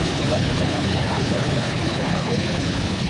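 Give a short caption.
Steady road-traffic noise with a low engine hum, under an indistinct murmur of people talking.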